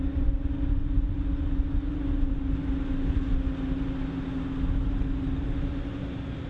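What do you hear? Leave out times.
Krone Big X 780 self-propelled forage harvester running steadily under load while chopping corn and blowing silage out of its spout, a constant hum running through the rough drone of the machinery.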